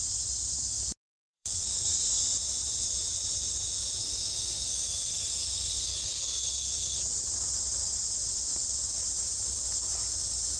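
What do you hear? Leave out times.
A dense, steady high-pitched insect chorus.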